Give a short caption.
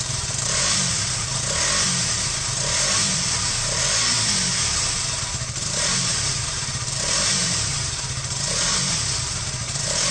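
KTM Duke 200 BS6's 199 cc single-cylinder engine running loudly through its underbelly exhaust, revved again and again in short throttle blips that rise and fall in pitch.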